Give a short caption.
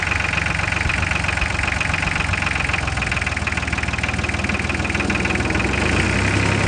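Massey Ferguson 1020 compact tractor's diesel engine running steadily as it powers a Hakki Pilke firewood processor.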